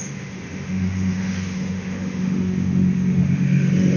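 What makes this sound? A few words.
engine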